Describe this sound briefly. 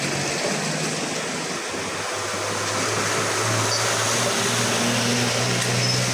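Steady street traffic noise.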